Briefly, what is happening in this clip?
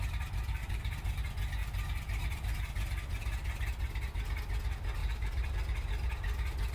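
Big-block V8 engine of a 1947 Ford F1 rat rod pickup idling steadily.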